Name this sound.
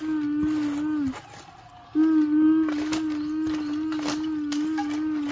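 humming voice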